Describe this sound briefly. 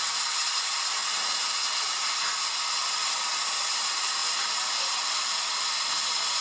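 Steam tank locomotive (LNER Class Y7 0-4-0T No. 985) letting off steam: a loud, steady, high hiss that swells slightly.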